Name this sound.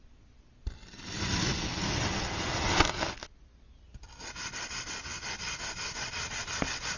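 foam cutting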